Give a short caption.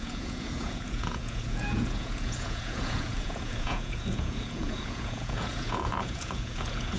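Baitcasting rod and reel being cast and fished.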